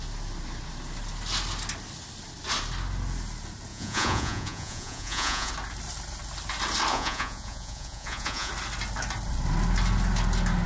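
Crushed rock aggregate pouring out of the tipped bed of a ten-wheel dump truck as it creeps forward. It makes a continuous gritty hiss with scattered louder clatters of falling stones, over a low engine rumble.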